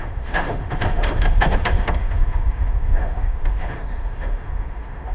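Steady low rumble of wind on the microphone over choppy water on a small fishing boat. A quick run of clicks and knocks comes about half a second in.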